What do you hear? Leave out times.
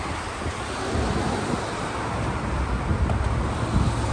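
Wind buffeting the microphone in uneven gusts, over the steady hum of street traffic.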